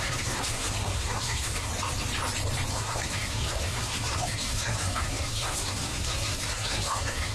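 Bathtub water draining down the plughole: faint, irregular small pops and gurgles over a low steady hum.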